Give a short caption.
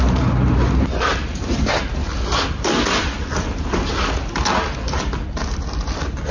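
Foil-faced insulation boards crinkling, scraping and knocking as they are handled and stacked.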